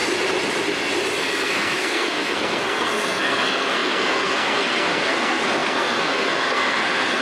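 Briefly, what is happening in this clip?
Long freight train's cars rolling past on the rails: a steady, loud rush and rumble of steel wheels on track, with a thin wavering wheel squeal running through it.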